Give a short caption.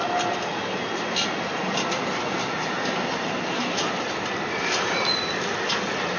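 Container wagons of a freight train rolling slowly past, their wheels clicking over rail joints in an uneven series of knocks.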